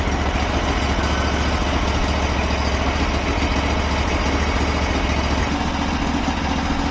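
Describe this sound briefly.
Portable band sawmill's gas engine idling steadily.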